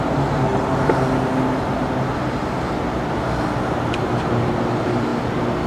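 Steady low machine hum with several droning tones, unchanging throughout, and a faint click about a second in.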